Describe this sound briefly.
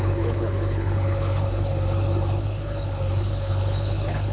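Heavy diesel machinery engine running steadily under load, with a few short knocks scattered through.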